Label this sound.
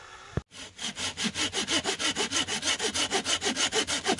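hand saw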